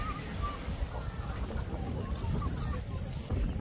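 Wind buffeting the microphone in a steady low rumble, with faint distant voices of people on a beach.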